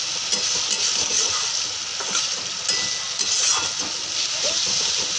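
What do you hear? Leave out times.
Onion-tomato masala sizzling in hot oil in a frying pan while a steel spatula stirs it, with small scrapes and clicks of the spatula against the pan.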